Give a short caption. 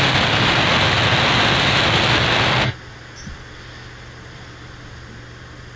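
Shortwave AM receiver static: an even hiss from an RSPduo SDR tuned to 6.040 MHz with no station coming through clearly.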